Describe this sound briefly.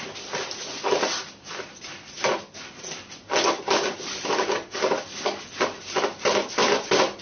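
Silicone spatula pressing and scraping a buttery crushed-biscuit cheesecake base into a springform pan: a quick, irregular run of taps and scrapes.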